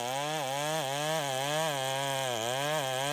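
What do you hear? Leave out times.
Stihl 070 two-stroke chainsaw ripping lengthwise through a large log under heavy load.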